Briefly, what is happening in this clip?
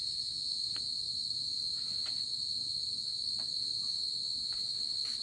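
Crickets chirring in a steady high-pitched chorus.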